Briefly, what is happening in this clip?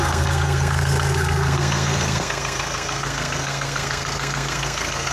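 Opel Astra G's 1.6-litre Z16SE eight-valve four-cylinder petrol engine idling steadily.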